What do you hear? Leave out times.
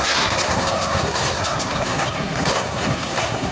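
A John Deere 6110 tractor pulling an International Harvester 440 small square baler and a McConnel bale packer while baling straw.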